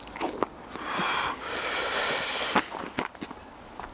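Two breathy exhales or wheezes, the second longer, with a few small clicks before and after.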